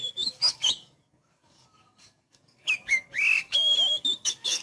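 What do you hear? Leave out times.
Oriental magpie-robin (kacer) singing: two phrases of quick whistled notes and fast up-and-down sweeps, each holding one high steady whistle.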